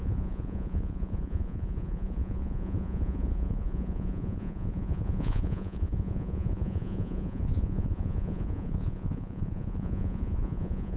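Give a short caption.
Steady, loud, deep rumble of jet engines and airflow heard inside the cabin of an Airbus A380 airliner.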